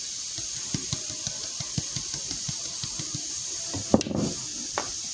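White flour being sifted through a plastic hand sieve, the sieve shaken and tapped in a run of light, irregular taps over a steady hiss. A single louder knock comes about three and a half seconds in.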